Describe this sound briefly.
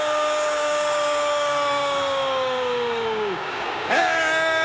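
A Brazilian football TV commentator's drawn-out goal call.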